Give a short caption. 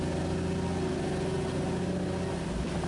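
Jeep engine running steadily at low speed while the vehicle crawls along an off-road trail, heard from on board.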